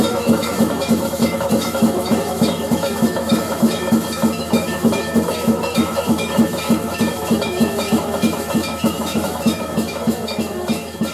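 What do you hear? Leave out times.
Theyyam ritual percussion.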